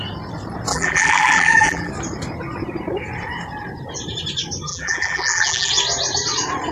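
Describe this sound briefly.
Birds calling over and over.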